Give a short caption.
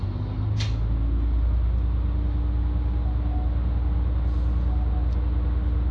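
Isumi 350 diesel railcar.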